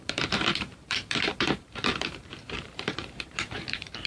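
Irregular quick clicks and rattles of small hard plastic art-set pieces and packaging being handled.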